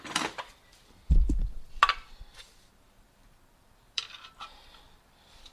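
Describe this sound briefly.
Scattered metallic clinks and knocks of hand tools and parts against the underside of a car's engine.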